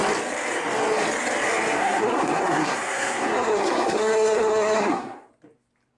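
Handheld immersion blender running in a pot of hot cooked vegetable soup, puréeing the chunks into a smooth liquid. Its motor hum shifts a little in pitch as it works, and it stops suddenly about five seconds in.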